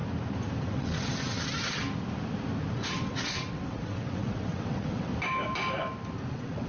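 Cordless drill-driver running in a few short bursts as the brake rotor's retaining screw is driven in, with light metallic clinks of tools between the bursts over a steady low hum.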